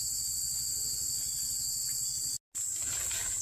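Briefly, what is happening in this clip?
Outdoor countryside ambience.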